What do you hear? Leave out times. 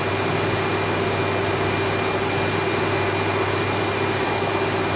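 CNC vertical milling machine spindle running with an end mill cutting an aluminum plate under flood coolant. It makes a steady high-pitched whine over a constant hiss and hum.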